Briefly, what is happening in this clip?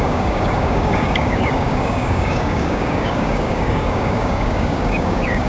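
Steady low rumble of a distant helicopter in flight.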